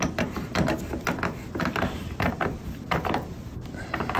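Metal case nut being screwed down by hand onto the fine threads of a draft beer dispenser's cup sensor, giving a string of small irregular clicks.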